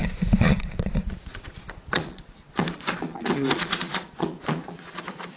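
Hood safety catch on a 2004 VW GTI being worked by hand at the front of the hood: a run of quick clicks and light knocks. A dull low rumble of handling noise comes first.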